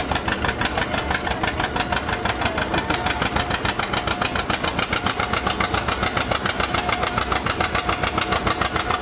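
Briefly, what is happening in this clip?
John Deere B's two-cylinder engine popping in a fast, even beat under full load as the tractor drags a weight-transfer pulling sled.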